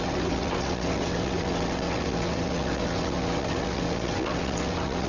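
Steady electrical hum and hiss of room background, with a few faint clicks as the plastic lid and tubing of the drip-doser jug are handled and tightened.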